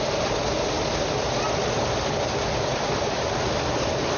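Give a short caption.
Small stream of muddy water spilling over a rock-and-earth ledge in a little waterfall: a steady, even rushing.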